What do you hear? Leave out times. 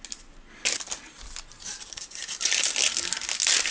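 Trading-card pack wrappers and packaging crinkling and tearing as they are opened.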